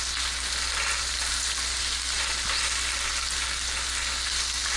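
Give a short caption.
Sliced red onions sizzling in oil in a pan as they soften, stirred by a spatula with faint scraping against the pan.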